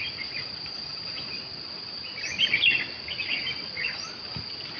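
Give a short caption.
Farmland ambience: small birds chirping now and then over a steady high insect whine.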